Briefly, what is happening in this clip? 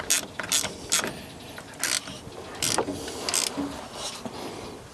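Ratchet wrench clicking in short, irregular runs as a battery cable terminal is tightened to put power to the truck.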